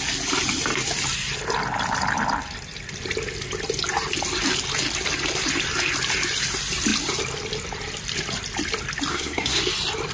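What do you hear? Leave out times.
Salon shampoo-basin hand shower spraying water through wet hair and into the basin.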